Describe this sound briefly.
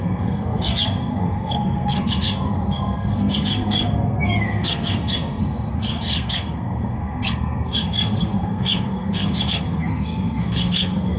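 Small birds chirping in a dawn chorus.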